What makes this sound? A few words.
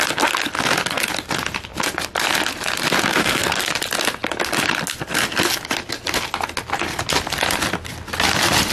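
chip bag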